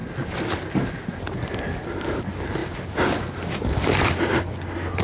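Soft footsteps on gravel, a few scuffing steps with the clearest about two and a half and three and a half seconds in, over a faint low hum.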